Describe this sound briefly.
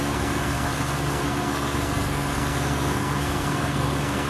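A boat's motor running steadily at cruising speed, heard from on board as an even drone.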